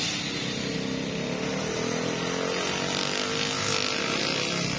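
Street traffic of motor scooters and motorcycles passing, a steady engine noise with one engine rising in pitch through the second half as it accelerates.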